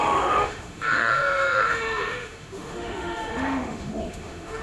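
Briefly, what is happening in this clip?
A herd of zebu cattle mooing, many calls overlapping and following one another throughout.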